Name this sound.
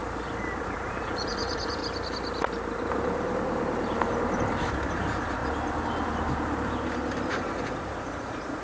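outdoor ambience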